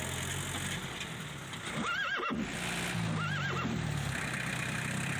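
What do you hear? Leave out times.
Kubota L3202 tractor's diesel engine running while being driven.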